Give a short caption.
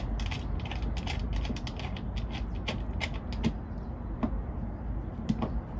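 Quick, irregular small metallic clicks and ticks as a zinc disc anode and its fixing nut are turned by hand onto a threaded stud on a boat hull.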